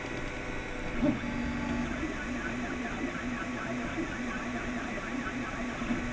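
Anet A8 3D printer printing, its stepper motors whining in a run of short, stepped tones as the print head traces the outline. Under it runs the steady whir of the printer's fans.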